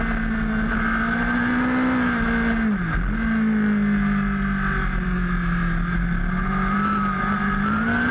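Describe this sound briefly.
Superbike engine heard onboard at race pace, with steady wind rush.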